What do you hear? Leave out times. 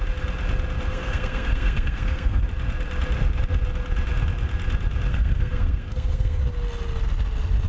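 Kubota M6040SU tractor's four-cylinder diesel engine running steadily under load while pulling a rotavator through flooded paddy mud.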